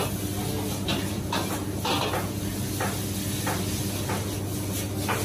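Metal spatula scraping and clacking against a wok as noodles are stir-fried over high heat, in irregular strokes every half second to a second, with food sizzling and a steady low hum underneath.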